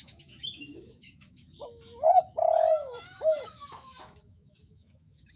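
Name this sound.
dove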